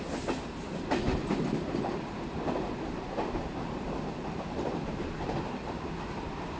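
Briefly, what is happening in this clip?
Steady train running noise heard through the open doorway of a moving electric multiple unit, with wheels clattering over rail joints and the covered wagons of a goods train rolling close alongside on the next track.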